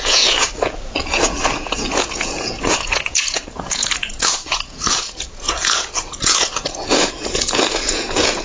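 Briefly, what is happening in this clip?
Close-miked chewing and biting of rice, curry and raw tomato eaten by hand: irregular wet mouth smacks and crunches.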